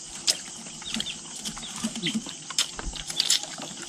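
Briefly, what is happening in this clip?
Several people eating with their hands: scattered lip smacks, chewing and small clicks.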